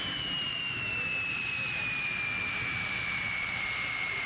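Four turbofan engines of a large four-engine jet taxiing, a steady jet rush with a strong high whine that slowly falls in pitch.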